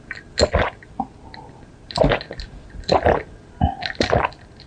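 A person gulping cola from a glass: a series of swallows, about one a second.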